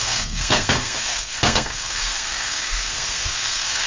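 Noodles and cabbage sizzling in a hot non-stick frying pan as they are stir-fried with wooden chopsticks, a steady high hiss. A few sharp clacks, the chopsticks striking the pan, come in two pairs in the first two seconds.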